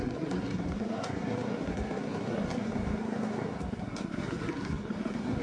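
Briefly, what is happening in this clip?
Royal Enfield Continental GT 650's 648 cc parallel-twin engine through a Diablo full exhaust, ridden away and accelerated through the gears.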